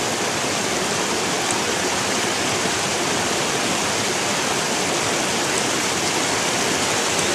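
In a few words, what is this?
river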